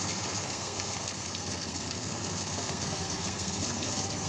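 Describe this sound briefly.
FMWorld crawler combine harvester running steadily as it moves through a rice paddy: a constant diesel engine drone mixed with mechanical whirring, with no change in pace.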